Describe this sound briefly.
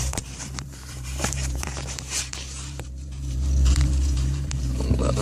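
Handling noise from a camera being moved around.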